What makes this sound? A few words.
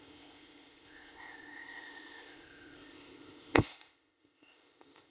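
air rifle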